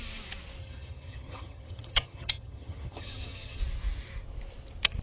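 Baitcasting reel in a cast and retrieve: a brief whir that falls in pitch as the spool pays out line, then the reel being cranked, with several sharp clicks. Low wind rumble on the microphone.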